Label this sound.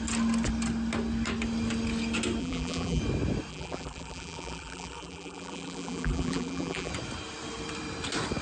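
truck engine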